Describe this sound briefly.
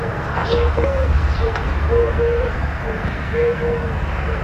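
A dove cooing over and over in short, low, evenly pitched notes, with a few faint high chirps from small birds.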